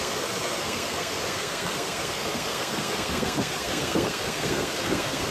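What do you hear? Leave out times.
Waterfall pouring into a plunge pool: a steady, even rush of falling water, with a few brief louder swells.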